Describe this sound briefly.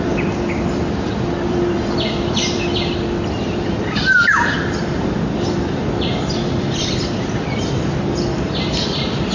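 Black-naped oriole calling.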